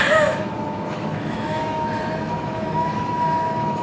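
A short breathy burst from the woman at the start, like a laugh or gasp, then a steady faint background with a thin high whine that rises slightly in pitch, from the elliptical trainer she is pedalling.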